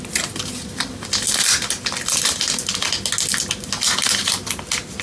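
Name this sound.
crinkling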